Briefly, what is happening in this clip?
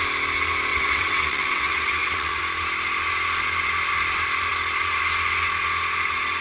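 Rental go-kart engine heard onboard at racing speed.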